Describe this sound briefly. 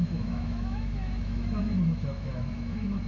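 Steady low hum of an electric train running, heard from inside the carriage, with a thin steady high tone above it. Indistinct chatter of passengers talks throughout.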